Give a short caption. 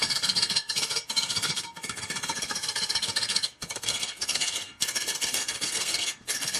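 Tool scraping and rasping against wood spinning on a large wood lathe, a continuous harsh scrape broken by many sudden short cut-offs.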